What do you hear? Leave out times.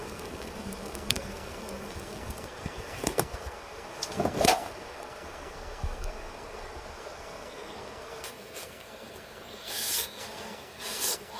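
Wood embers in a campfire grill crackling and popping.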